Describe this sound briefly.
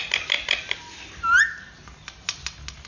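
Indian ringneck parakeet calling.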